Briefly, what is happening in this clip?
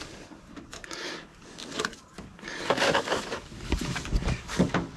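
Rustling and scraping from handling things in a pickup truck's bed.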